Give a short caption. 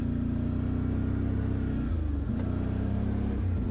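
Can-Am Outlander XMR 570's Rotax V-twin engine being ridden, revving up and down with the throttle.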